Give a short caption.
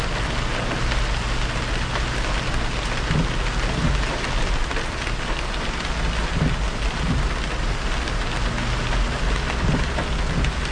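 A car driving on an expressway in the rain: a steady hiss of rain and wet-tyre spray over a deep, constant road rumble.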